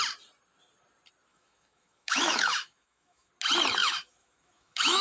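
Small UPUPIN electric meat grinder/food chopper running in four short pulses as its top button is pressed and released, the motor whining up to speed and winding down each time; the last pulse is the longest, a little under a second.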